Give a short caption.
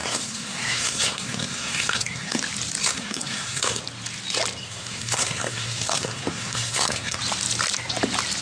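Hands squeezing and kneading wet sand-cement slurry in a basin of water: wet sloshing and squelching, crowded with many small sharp splats and pops, and slurry trickling back into the water.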